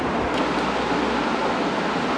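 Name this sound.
background noise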